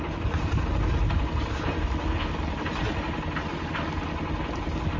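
Engine of a concrete mixer running steadily at a construction site, with a few scattered sharp knocks.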